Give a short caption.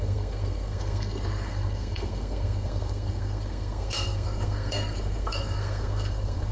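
Curry bubbling in a stainless steel pan over a steady low hum.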